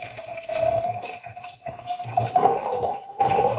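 Liquid being poured into a cup of water, a steady pour with a single tone that rises slowly.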